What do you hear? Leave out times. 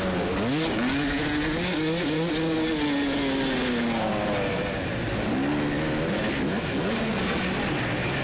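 2021 Husqvarna TC250 single-cylinder two-stroke dirt bike engine with an FMF Fatty pipe and Ti Powercore 2.1 silencer, ridden hard: its loud exhaust pitch climbs and drops again and again as the throttle is opened and chopped.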